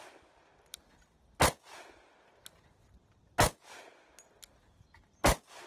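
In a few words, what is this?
pistol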